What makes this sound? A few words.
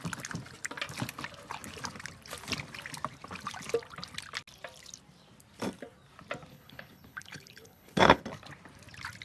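washing vegetables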